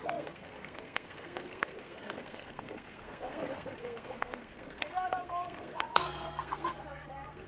Strandbad Tegeler See, Tischtennisplatten, Schwarzer Weg, Berlin, Deutschland - Strandbad Tegeler See, Tischtennis
Strandbad Tegeler See, Tischtennisplatten, Tischtennis